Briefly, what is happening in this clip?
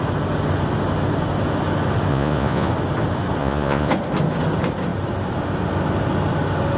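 Diesel engine of a 2004 Link-Belt 330 LX excavator running steadily while the boom, arm and bucket are worked hydraulically.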